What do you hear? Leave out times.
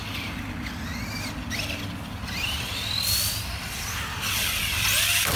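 Brushless electric motor of an Arrma Granite 4x4 BLX RC monster truck whining up and down in pitch as it speeds up and slows, with five sharp knocks from the truck hitting and landing on the concrete.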